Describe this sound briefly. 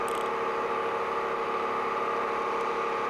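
Milling machine spindle starting up.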